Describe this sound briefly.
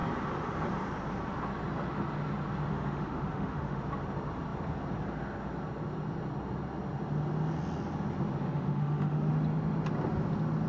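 Semi-truck's diesel engine running as the truck drives slowly.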